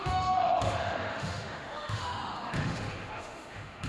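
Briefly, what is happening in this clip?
Basketballs bouncing on a hardwood gym floor, a run of repeated thuds, with people talking in the background.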